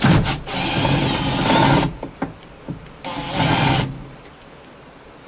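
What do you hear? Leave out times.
Cordless drill/driver with a T25 Torx bit spinning out the rear window regulator's screws in short runs.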